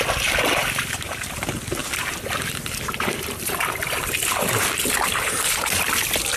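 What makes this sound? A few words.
catfish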